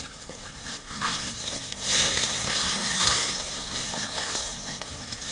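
A rake scraping and dragging through dry leaf litter and twigs, with crackling and crunching, louder from about one and a half seconds in.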